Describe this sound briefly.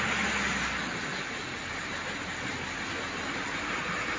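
Caterpillar 924G wheel loader's diesel engine running under load as the bucket digs into a gravel pile and lifts, with a steady heavy low hum.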